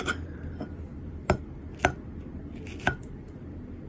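Four sharp, separate clinks of tableware handled on a table, spaced about half a second to a second apart, over a low steady hum.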